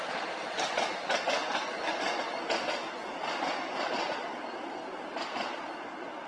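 MBTA commuter rail train of bi-level coaches passing: a steady rumble of wheels on the track with sharp clacks over the rail joints, growing a little fainter near the end.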